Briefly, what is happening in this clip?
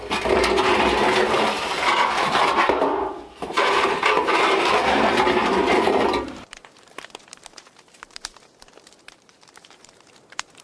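Wood fire burning in an earthen clay oven.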